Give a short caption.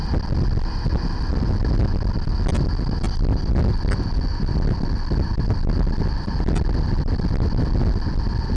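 Motorcycle riding at road speed, heard through a handlebar camera's microphone: a loud, dense low rumble of wind buffeting over the mic with the engine beneath it, while the bike slows down. A few sharp ticks sound now and then.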